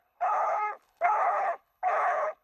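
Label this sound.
dog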